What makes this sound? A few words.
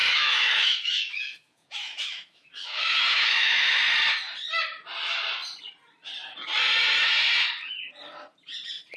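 macaw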